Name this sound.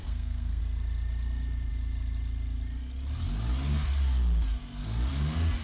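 truck engine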